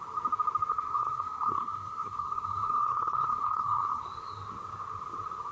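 A steady chorus of trilling animal calls, with two louder bouts of rapid pulsing: one about half a second in and another around the middle.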